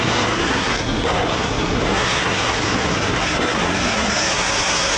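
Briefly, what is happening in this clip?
Loud, steady rush of freefall wind buffeting a helmet-mounted camera's microphone during a skydive.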